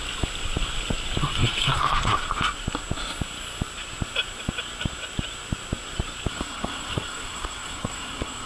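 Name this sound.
fishing reel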